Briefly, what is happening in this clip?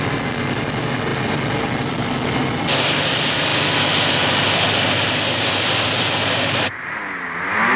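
Car engine running steadily.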